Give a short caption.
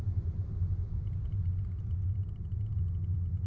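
Low steady road rumble inside the cabin of an electric Tesla Model Y driving slowly over a wet road.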